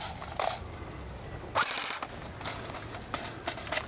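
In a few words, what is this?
airsoft gun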